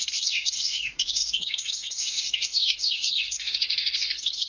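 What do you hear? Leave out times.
European goldfinch twittering.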